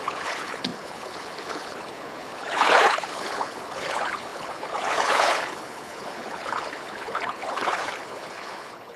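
Small waves washing onto a sandy shore, each wash swelling and fading every two to three seconds; the sound cuts off abruptly near the end.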